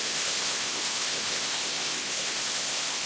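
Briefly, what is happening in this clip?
75-tonne-thrust kerosene/liquid-oxygen rocket engine firing at full thrust on a test stand: a steady, dense hiss-like roar that holds the same level throughout, with no breaks or changes in pitch.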